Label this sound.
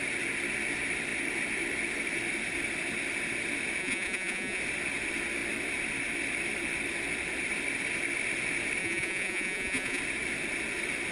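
wind tunnel fan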